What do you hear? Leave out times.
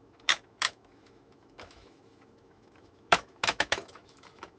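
Hard plastic toy parts clicking and clacking in irregular clusters as a large Unicron transforming action figure is handled.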